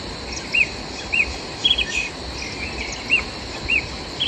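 Outdoor dusk ambience: a bird repeating short chirps that rise and fall, about one a second, some in quick pairs, over a steady high insect drone and a low rumble.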